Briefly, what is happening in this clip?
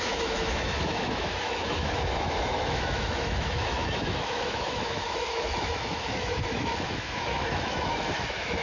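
Intermodal container freight train passing at speed.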